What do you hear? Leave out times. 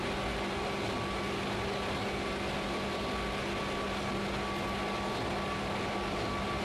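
Cabin noise inside a JR 119 series electric train running at steady speed, plausibly through a long tunnel: a dense, even rumble with a constant low hum and a fainter steady high whine.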